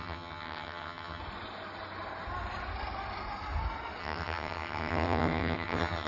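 Parkside robot lawn mower running steadily as it moves onto its charging dock, with a few sharp knocks near the end.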